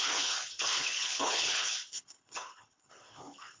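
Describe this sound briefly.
Metal spatula stirring and scraping clams in a steel wok.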